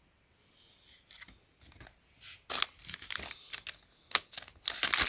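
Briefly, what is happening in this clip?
Paper and clear plastic packaging being handled, crinkling and rustling in irregular bursts with scattered clicks and knocks.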